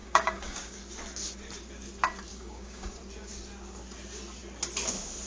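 Tin steam toy boat afloat in a sink of water: a few sharp clicks, about half a second, two seconds and five seconds in, over a faint steady hiss.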